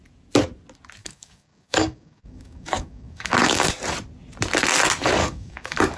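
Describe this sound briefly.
Jelly slime with small foam beads being squished and pressed by hand, giving sticky squelches and bubble pops in short, irregular bursts with brief gaps between them.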